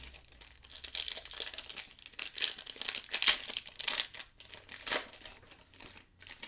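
Foil baseball card pack wrapper being torn open and crinkled by hand, a dense crackling that dies away near the end.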